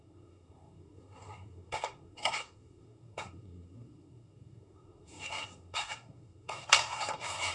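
Hand-handling noises from Oreo cookies and kitchenware being moved about: scattered light clicks and rubs, then a denser rustling scrape lasting about a second and a half near the end.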